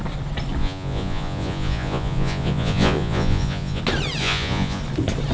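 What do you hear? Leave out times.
Footsteps on a concrete sidewalk, sharp steady steps over a low rumble from a handheld camera on the move.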